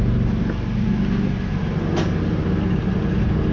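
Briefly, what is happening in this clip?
Small motorbike engine running at low speed while riding, its pitch rising and falling, with a few sharp clicks.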